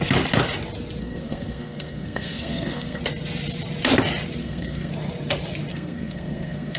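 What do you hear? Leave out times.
Potato pancakes sizzling in butter in a hot frying pan.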